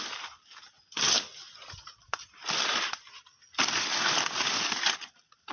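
Footsteps crunching on dry leaf litter and leafy branches rustling as someone pushes through forest undergrowth: a crunch about once a second, a sharp snap in the middle, then a longer rustle of brushing leaves.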